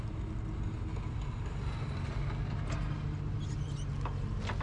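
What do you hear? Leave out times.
Tow truck engine running with a steady low rumble while its wheel-lift is set under a car's front wheels and raised.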